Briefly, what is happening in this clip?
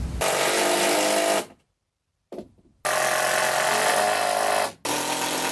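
Cordless drill driving screws into wooden deck boards.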